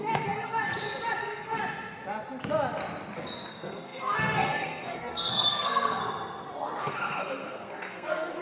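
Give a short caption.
Basketball being dribbled on a hardwood gym floor, with voices of players and spectators calling out, all echoing in a large gym.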